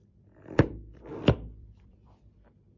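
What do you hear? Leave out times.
A filled rubber balloon handled in the hands.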